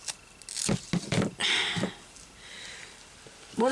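Scissors snipping through double-sided carpet tape: several short, sharp snips in the first two seconds, then a quieter stretch.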